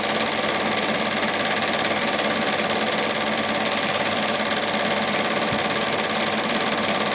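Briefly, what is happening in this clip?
Standard 8 cine projector running steadily with an even mechanical whir, the original film being silent.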